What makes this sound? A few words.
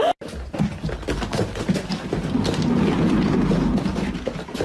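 cat wheel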